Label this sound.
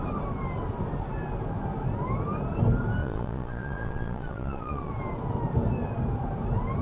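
siren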